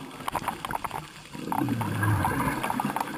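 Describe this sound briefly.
Scuba diver breathing underwater through a regulator.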